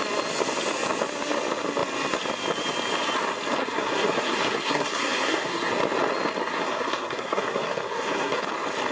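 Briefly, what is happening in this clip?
Off-road vehicle's engine driving over a rough dirt track, its pitch rising and falling again and again as the revs change, with steady road and tyre noise. The recording is speeded up, which raises the pitch and quickens the changes.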